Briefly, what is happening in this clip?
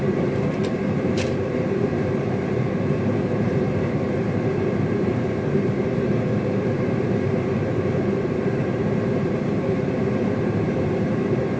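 A steady mechanical hum with a few held tones in it, unchanging throughout.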